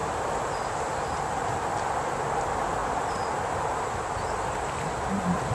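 Steady outdoor background noise on an open golf course, with a few faint short high chirps, and a single sharp click a little before the end.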